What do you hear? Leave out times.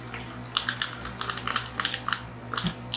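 Eating sounds at a table: chewing, with irregular small clicks and scrapes of a plastic fork and a plastic dressing cup being handled over salad. A steady low hum runs underneath.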